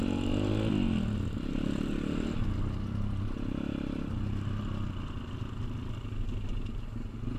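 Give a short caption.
Small pit bike engines running and being revved, the pitch rising and falling several times as the bikes pull away and accelerate.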